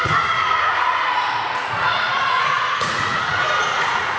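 Volleyball being struck and bouncing in a gym, a few sharp thuds over a background of voices from players and spectators.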